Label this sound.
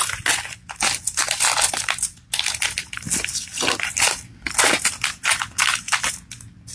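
plastic bag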